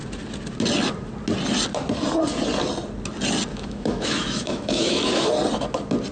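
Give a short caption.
A long metal spoon stirring and scraping against a large aluminium pot, with irregular knocks on the pot's sides, as roasted semolina is stirred into boiling strawberry syrup.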